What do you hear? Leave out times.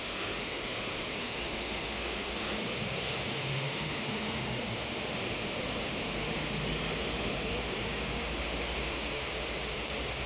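Steady high-pitched insect buzz.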